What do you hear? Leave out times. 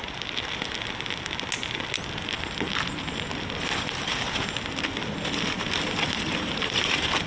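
Small campfire of dry twigs catching, crackling with scattered sharp pops over a steady hiss as the flames take hold.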